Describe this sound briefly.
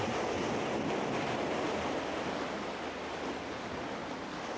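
Waves washing onto a rocky shore: a rushing wash that swells and ebbs several times.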